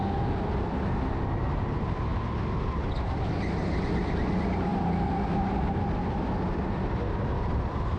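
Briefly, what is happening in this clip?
Rental go-kart's motor heard onboard while lapping, its pitch rising and falling with speed through the corners over a steady drone, with a couple of short sharp knocks.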